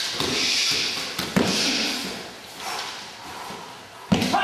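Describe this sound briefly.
Thuds and slaps from a staged martial-arts fight with the kyoketsu shoge against staff-wielding attackers: bodies falling and hitting the floor, strikes and footwork. Several sharp impacts.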